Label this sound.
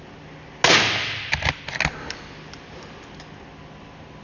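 rifle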